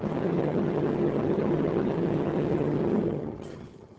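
Loud, steady rushing rumble of a passing train, starting suddenly and fading out near the end.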